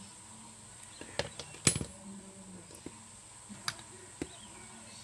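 Clicks and knocks of a propeller's metal hub and blade being handled and taken apart. The loudest knock comes about two seconds in, followed by a few lighter clicks.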